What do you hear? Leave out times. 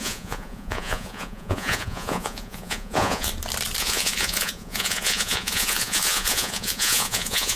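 Trading-card packaging being torn open and crinkled by hand.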